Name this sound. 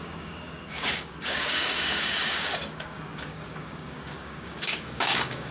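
cordless screwdriver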